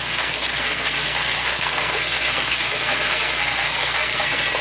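Chicken wings frying in a skillet of hot oil: a steady sizzle with faint crackles, over a low steady hum.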